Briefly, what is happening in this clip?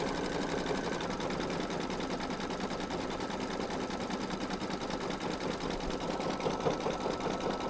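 Computerized embroidery machine stitching out a free-standing lace design.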